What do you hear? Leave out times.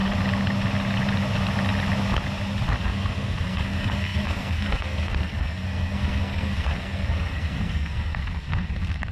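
Sea-Doo personal watercraft running at speed: an engine hum under the rush of water, spray and wind.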